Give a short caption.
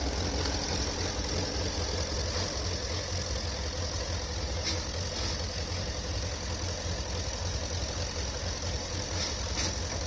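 Grey Ferguson tractor engine running steadily at idle, with its distributor cap off, which the owner says does not stop it running.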